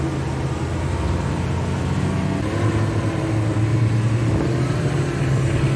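Snowmobile engine running at speed, its pitch shifting slightly up and down a few times, over a steady rush of wind and track noise.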